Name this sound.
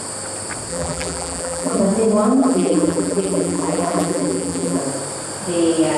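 voice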